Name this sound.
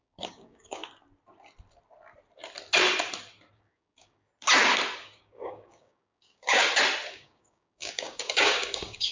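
packing tape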